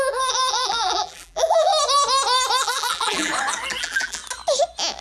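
Baby laughing hard in a quick run of short, high-pitched ha-ha pulses. The laughter pauses briefly about one and a half seconds in, comes back louder, and cuts off suddenly near the end.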